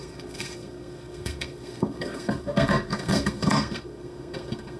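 Kitchen scissors snipping through a walleye's tail fin: a quick run of sharp snips and clicks about two to four seconds in. A faint steady hum runs underneath.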